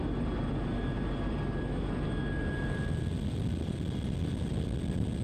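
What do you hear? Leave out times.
CH-53K King Stallion heavy-lift helicopter running: steady rotor and turboshaft engine noise with a high, even turbine whine.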